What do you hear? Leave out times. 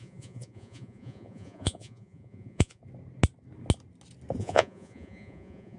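Hand wire cutters snipping through thick insulated copper cable.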